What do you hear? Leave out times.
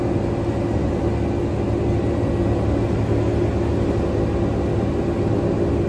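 Claas Lexion 560 combine harvester running under load while harvesting soybeans, heard from inside the cab: a steady engine and threshing drone with a constant low hum that does not change.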